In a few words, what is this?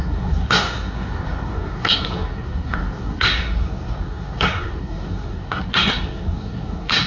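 wooden balls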